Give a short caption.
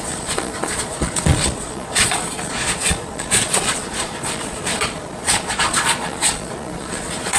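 Spatula scraping around the inside of a metal loaf pan to loosen a baked banana bread, with scattered small scrapes and knocks.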